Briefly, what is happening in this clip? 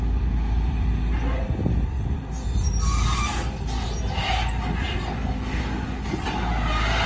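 Volvo EC210DL long-reach excavator working: its diesel engine runs steadily under load while the hydraulics whine with the boom and arm moving.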